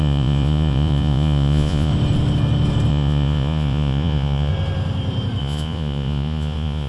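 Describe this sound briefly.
VDL Citea LLE 120 city bus engine and Voith automatic gearbox, heard from inside the rear of the bus. It runs steadily under load.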